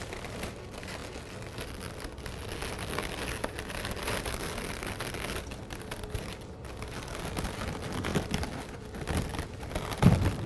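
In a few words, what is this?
balloon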